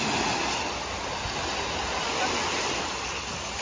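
Small sea waves breaking and washing up a sandy beach at the water's edge, a steady rush of surf, with wind buffeting the microphone.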